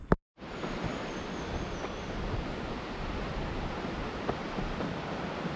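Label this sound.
rushing noise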